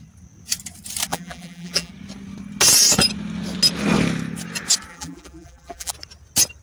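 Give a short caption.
Steel flat bar clinking and clanking against a hand-operated bending jig as it is handled and worked.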